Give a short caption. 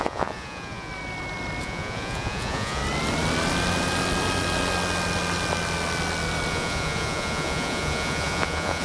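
Motor and propeller of an FPV aircraft, heard from on board, running at a steady high pitch.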